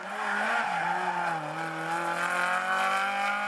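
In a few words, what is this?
rally car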